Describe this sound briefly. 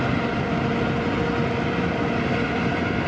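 Crawler tractor's engine running steadily while its rear rotary tiller churns a flooded rice paddy.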